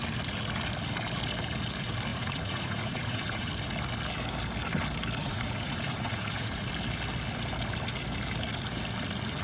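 Garden hose running into a plastic tub of water, a steady splashing gush.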